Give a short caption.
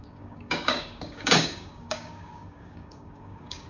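Tableware clinking: a ceramic spoon and ladle knocking and scraping against a glass serving dish and plates, in four short clusters of clinks.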